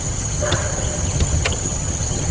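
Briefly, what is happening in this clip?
Steady high-pitched insect drone, with a few faint clicks and soft low knocks from the small boat and fishing tackle.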